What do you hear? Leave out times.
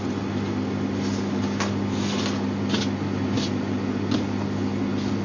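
Soft rustling and swishing of cloth as a garment is handled and smoothed by hand on a cutting mat, in a series of short brushes, over a steady low hum.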